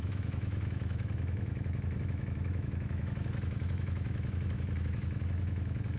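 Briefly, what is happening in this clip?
Ducati Panigale V4's V4 engine running through an Akrapovic GP exhaust at low city speed.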